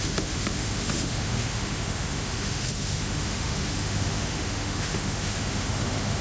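Steady recording hiss with a low hum underneath, and a few faint clicks.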